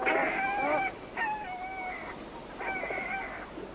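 Flamingo calls: three drawn-out honks about half a second apart, each holding a steady pitch that dips slightly toward its end.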